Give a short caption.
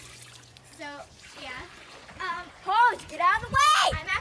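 Water sloshing and splashing in a backyard pool as a float is moved about, under girls' voices.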